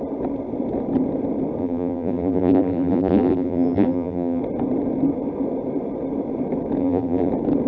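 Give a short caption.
Steady rushing of wind and tyre noise while riding a bicycle along a road, heard on a bike- or rider-mounted microphone. A few sharp knocks cut through.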